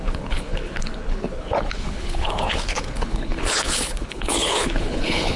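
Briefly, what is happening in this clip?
Close-miked mouth sounds of a person eating soft durian flesh: wet smacking and chewing throughout.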